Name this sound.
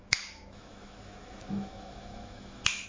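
frying food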